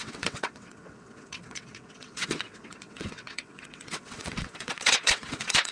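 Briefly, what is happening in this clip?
Scattered metallic clicks and clinks of hand tools and parts as an alternator is fitted to a small-block V8 on an engine stand.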